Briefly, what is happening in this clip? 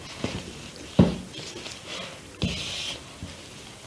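Hands kneading crumbly cookie dough in a bowl.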